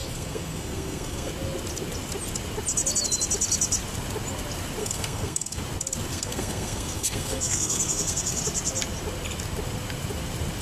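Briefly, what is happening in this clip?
Four bursts of a high, rapid buzzy trill.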